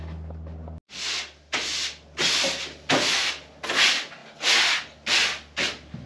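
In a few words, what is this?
rubbing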